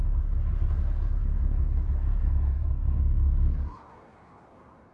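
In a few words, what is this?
engine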